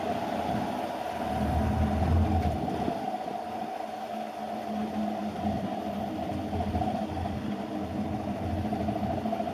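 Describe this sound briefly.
Motorcycle engine running steadily while riding, with a low rumble that comes and goes.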